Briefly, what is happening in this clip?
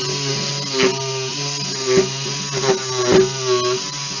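Cordless reciprocating saw running and cutting through the plastic case of a drained car battery, its motor whine wavering in pitch as it cuts.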